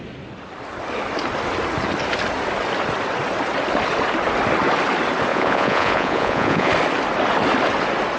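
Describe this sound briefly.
Fast river current rushing and splashing around a wader's boots as someone wades into the river.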